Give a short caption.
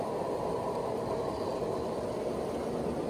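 Three-rail tinplate model train running along tubular track: a steady rumble of its motor and metal wheels on the rails.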